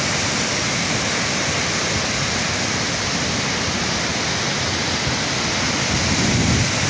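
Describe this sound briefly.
Muddy flash-flood torrent rushing in a steady, loud, full roar of churning water, with a few brief low surges.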